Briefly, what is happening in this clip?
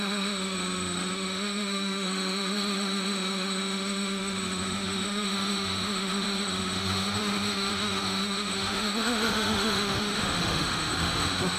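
A motor on the machine carrying the camera runs continuously: a steady hum with a high whine over it.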